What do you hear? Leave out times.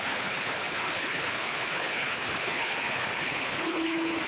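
Electric commuter trains (KRL, a JR 205 series among them) running through a station at speed without stopping: a loud, steady rush of wheels on rails as the cars pass close by.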